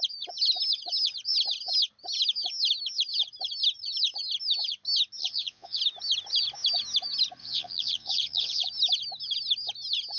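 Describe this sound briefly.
A brood of young chicks peeping without a break, a dense chorus of high, falling peeps. Underneath.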